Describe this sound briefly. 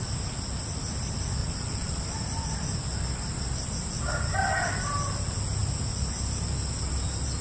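Steady, high-pitched drone of forest insects.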